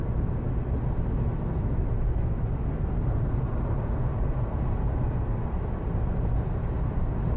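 Steady low rumble of a car on the move: engine and tyre noise, even throughout.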